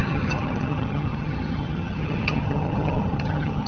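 Steady low rumble inside a car cabin, with a few faint clicks.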